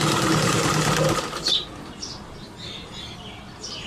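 Sewing machine stitching at a fast, even rate of needle strokes, then stopping about one and a half seconds in.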